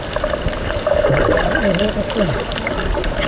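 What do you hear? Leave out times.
Muffled underwater sound picked up by a submerged action camera.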